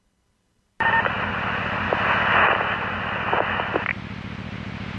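Police radio scanner channel opening with no voice: a brief tone, then about three seconds of radio hiss with a steady whine running through it, dropping to a low hum before it cuts off suddenly.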